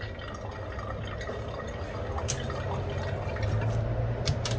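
Steady running water that grows slightly louder, over a low hum, with a few light clicks in the second half.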